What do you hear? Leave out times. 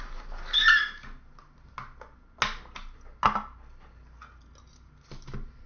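A cardboard trading-card box being opened and emptied by hand: scattered light taps, rustles and scrapes of cardboard, with short squeaks.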